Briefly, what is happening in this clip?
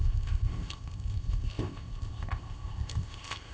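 People eating with their mouths close to the microphone: chewing and lip-smacking with scattered short clicks.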